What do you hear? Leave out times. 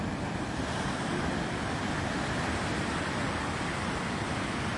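Loud, steady rush of water.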